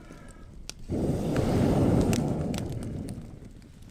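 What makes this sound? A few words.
fire blowpipe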